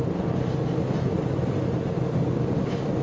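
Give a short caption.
Steady cabin noise of a car driving at highway speed: a low engine hum with tyre and road rumble.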